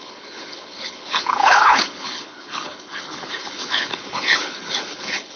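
A dog gives one loud bark about one and a half seconds in, then a few faint, short high-pitched yips.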